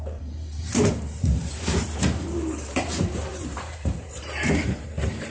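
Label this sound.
footsteps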